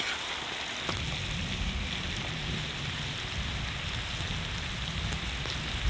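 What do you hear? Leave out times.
Beef, fried potatoes, onion and tomatoes sizzling steadily in a sach, a wide metal pan over a campfire, with occasional sharp clicks of the slotted ladle stirring against the pan.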